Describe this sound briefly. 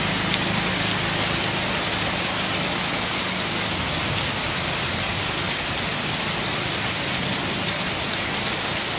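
Heavy rain mixed with small hail pellets pattering on wet paving and grass.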